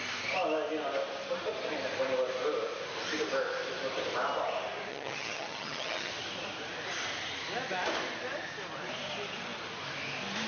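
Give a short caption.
Radio-controlled race cars running on a dirt track, their motors whining up and down in pitch as they accelerate and slow, mixed with the chatter of voices in the hall.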